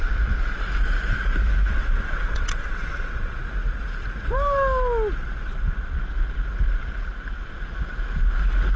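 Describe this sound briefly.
Floodwater rushing and churning through river rapids around a kayak, with occasional paddle splashes. It is picked up by a GoPro action camera worn by the paddler, so a heavy low rumble runs under it.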